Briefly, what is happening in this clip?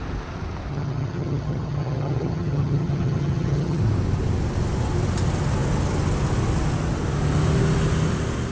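Wind rushing over the microphone of a moving motor scooter, with the scooter's engine and surrounding city traffic underneath.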